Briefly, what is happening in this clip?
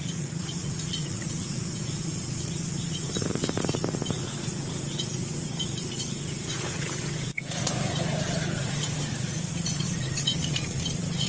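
Night chorus of frogs and insects calling steadily, with a continuous high chirping.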